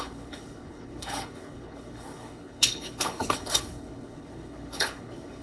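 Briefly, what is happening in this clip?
Two metal spoons clinking and scraping against each other at irregular intervals as spoonfuls of ground beef are pushed off into tortilla chip cups, over a steady low hum.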